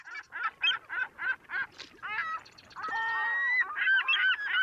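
A rapid series of honking bird calls, about four a second. From about three seconds in, several birds call over one another as a flock.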